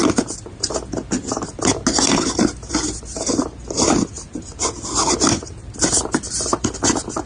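Lens hood being turned and fitted onto a camera lens close to the microphone: irregular scrapes and small clicks of hood against lens barrel and fingers, the sharpest click about five seconds in.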